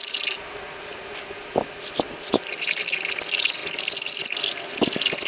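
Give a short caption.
Steel knife blade scraped back and forth across a wet brick used as a sharpening stone, making a steady gritty hiss.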